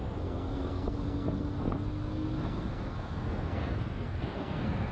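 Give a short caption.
Vehicle engine pulling along a rough dirt track.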